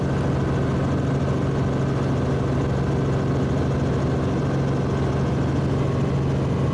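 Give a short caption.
Helicopter engine and rotor noise heard inside the cabin in flight: a loud, steady drone.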